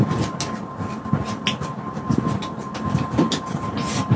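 Close-miked chewing of a mouthful of food: wet mouth sounds with irregular small clicks, over a faint steady high-pitched tone.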